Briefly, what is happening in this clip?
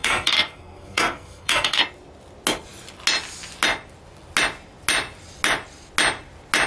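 Blacksmith's hand hammer striking the red-hot end of a steel rod on an anvil.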